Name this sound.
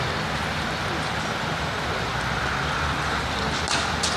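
cricket bat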